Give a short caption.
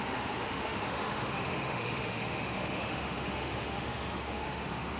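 Street traffic on a wet city road.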